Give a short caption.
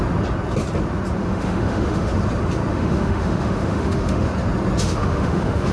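Steady cabin noise of an Airbus A380 in cruise: an even rush of airflow and engine noise.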